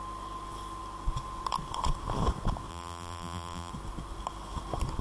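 A scattered run of short clicks and knocks over a faint steady hum, bunched together in the first half and a few more near the end.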